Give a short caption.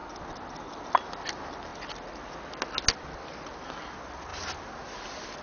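Antique French clock's escapement ticking quickly and evenly, broken up by loud clatter and knocks as the clock and its case are handled.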